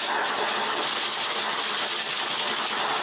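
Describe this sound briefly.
A vacuum cleaner running steadily while its hose and nozzle are worked over the parts being cleaned, with small clicks and rattles through the suction noise.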